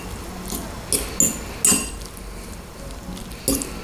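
Metal fork clinking and scraping against a ceramic plate while stirring grated cheese and egg: a string of sharp clinks, with a quieter stretch of soft scraping in the middle.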